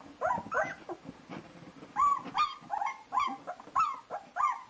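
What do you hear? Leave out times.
Two-week-old German shepherd puppies whimpering and squealing.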